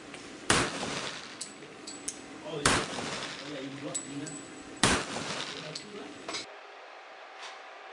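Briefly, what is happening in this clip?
Springfield Armory 1911-pattern semi-automatic pistol firing.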